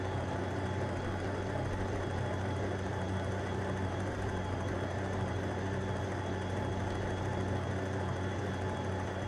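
Electric stand mixer running steadily at low speed, its dough hook kneading flour and water into pizza dough in a steel bowl.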